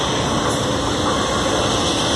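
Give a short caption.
MTR electric multiple-unit commuter train running past close by: a steady rushing rumble of wheels on rail and running gear as the carriages go by.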